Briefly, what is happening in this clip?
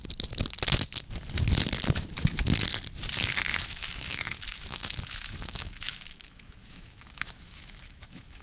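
Hands crushing and breaking dry, crispy soap: stacked thin soap slices snapping and soap curls crumbling into flakes, a dense crackling crunch with several louder spells of crunching.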